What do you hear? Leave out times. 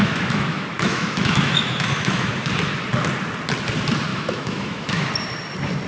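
Basketball bouncing on a hardwood gym floor, with irregular thuds throughout and short high squeaks of sneakers on the wood now and then.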